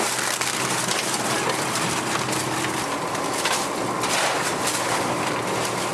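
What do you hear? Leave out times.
Masses of scallop shells clattering and scraping against each other and the deck as the catch is dumped, sorted and shoveled, over a rush of water and a low steady hum of machinery.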